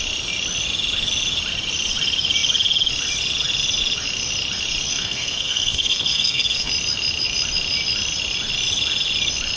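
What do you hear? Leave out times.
Night outdoor ambience picked up by a trail camera: high, insect-like chirping trills repeat throughout.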